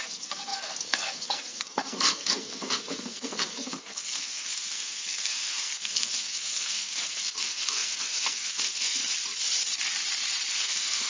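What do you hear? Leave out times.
Vegetables stir-frying in a hot wok.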